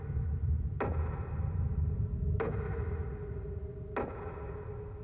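Four sharp strikes about a second and a half apart, each one ringing on in a steady tone that fades slowly, over a low steady rumble.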